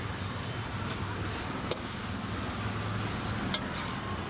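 Street-stall wok cooking: a steady hiss with a low rumble underneath, and two sharp metal clinks of a spatula against the wok, about two and four seconds in.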